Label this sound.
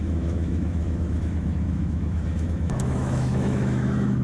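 machine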